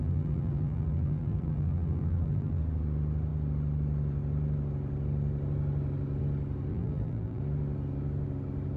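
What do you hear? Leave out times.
Heavy truck's diesel engine running steadily under way, heard from inside the cab as a low, even drone.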